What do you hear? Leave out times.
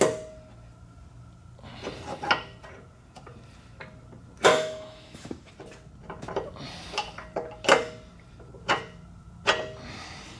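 Steel spacers and a steel pivot pin being fitted by hand into a backhoe dipperstick's pin mount: irregular light metallic clinks and knocks, several ringing briefly.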